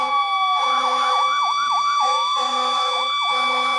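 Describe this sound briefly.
Fire engine sirens wailing and yelping together as the engine approaches.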